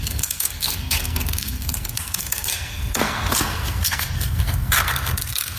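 Serrated-edge scissors cutting through a sheet of sandpaper: a run of crisp snips mixed with the crackle of the stiff abrasive sheet being handled, over a low steady hum.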